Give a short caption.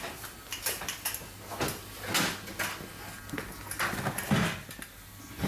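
Giant Schnauzer puppy eating dry kibble from a stainless steel bowl: irregular clinks and clatters of kibble and metal bowl, coming in uneven clusters with scattered louder knocks.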